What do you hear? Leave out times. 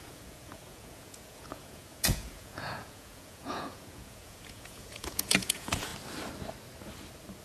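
Vintage 1960s Dunhill Rollagas butane lighter being worked.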